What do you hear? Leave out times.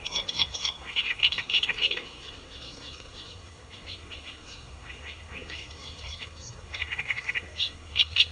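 Frogs croaking and birds calling at a lake.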